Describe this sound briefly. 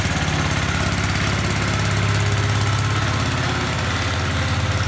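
Sears Hydro-Trac garden tractor's engine running steadily while the tractor is driven.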